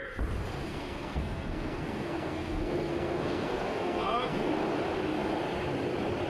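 Wheels of heavily loaded warehouse carts carrying large boxed loads rolling fast across a concrete floor: a steady rumble and rattle that starts just after the count and dies away shortly before the end.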